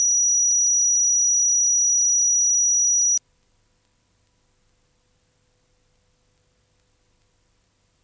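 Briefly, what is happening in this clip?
Broadcast line-up test tones played over colour bars.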